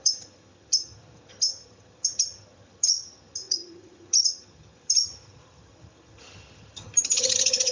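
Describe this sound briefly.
Lovebird calling.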